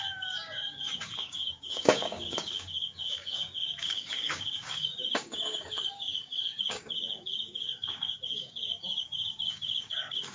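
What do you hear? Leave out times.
Outdoor ambience: a high, rapidly pulsing insect trill runs steadily, with bird calls now and then. A sharp knock.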